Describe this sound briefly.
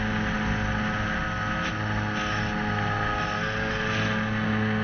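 Electric motor and propeller of a radio-controlled Piper J-3 Cub model, heard from a camera mounted on the plane, running with a steady whine over rushing wind.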